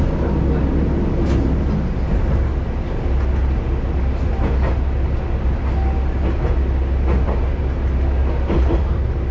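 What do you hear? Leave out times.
Isumi Railway diesel railcar running along the line, heard from inside: a steady low engine and running rumble, with scattered clicks from the wheels crossing rail joints.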